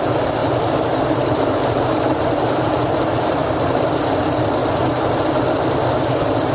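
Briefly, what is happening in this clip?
Steady in-flight cabin noise of a Boeing 737-800: the even roar of its CFM56 turbofan engines and the rush of air along the fuselage.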